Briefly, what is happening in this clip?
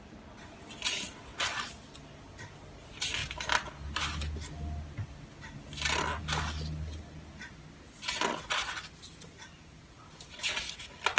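Stiff pages of a spiral-bound photobook being turned by hand.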